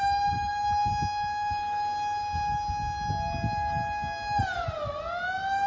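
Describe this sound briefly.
Lifeboat station's launch warning siren.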